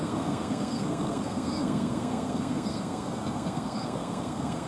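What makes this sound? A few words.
bulldozer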